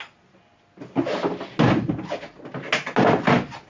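Clatter with about four sharp, loud knocks and bangs between about two and three and a half seconds in, like something heavy being shifted or a door or cabinet knocked.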